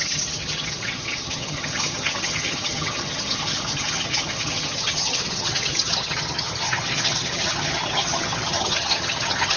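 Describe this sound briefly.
Bathtub spout running hot water hard into the tub and down the drain, a steady rush, flushing brown sediment and debris out of the hot water line.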